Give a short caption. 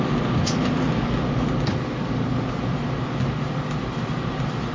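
A few short clicks and knocks from hands working on metal fittings of an ice machine's auger assembly.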